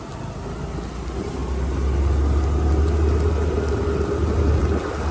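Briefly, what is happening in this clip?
Motorcycle engine running on the move.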